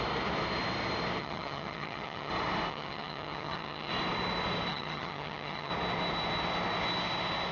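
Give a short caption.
Boeing 767-300ER jet engines running steadily: a constant high whine over an even rushing noise, with no rise or fall.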